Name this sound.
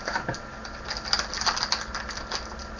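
card pack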